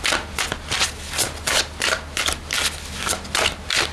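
A tarot deck being shuffled in the hands, cards slipping and slapping against each other in a quick, even rhythm of about three strokes a second.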